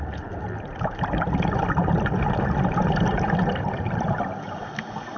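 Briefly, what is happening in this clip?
Underwater water noise picked up by a diving camera.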